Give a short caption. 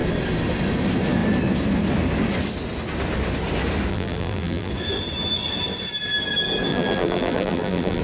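Cars of a long mixed freight train rolling past close by at speed: a steady rumble of steel wheels on rail.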